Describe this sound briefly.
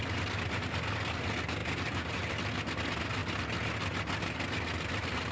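Bristol Hercules 14-cylinder sleeve-valve radial aero engine running loud and steady on a test stand, its propeller turning.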